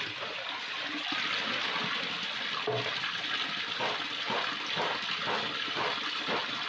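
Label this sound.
water tap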